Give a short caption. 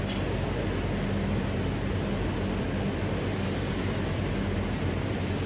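Steady machine noise of an automated robotic tool-processing cell running: an even rushing noise with a low hum underneath that swells and fades a little.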